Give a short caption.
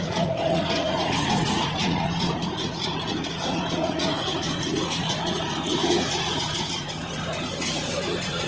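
John Deere 5405 tractor's diesel engine running steadily under load as it pulls through standing cotton plants, cutting the stalks, with a mounted seed drill working behind. Rattling from the implements and many small snaps and ticks of stalks run over the engine sound.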